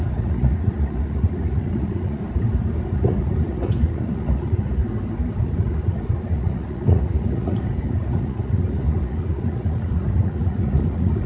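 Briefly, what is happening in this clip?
Freight train rolling past a road crossing: a steady low rumble of the railcars with scattered clacks of the wheels, heard from inside a stopped car.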